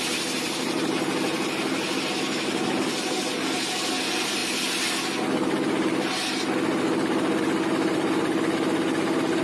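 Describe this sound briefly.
Small single-cylinder dompeng diesel engine running steadily, driving a homemade table circular saw.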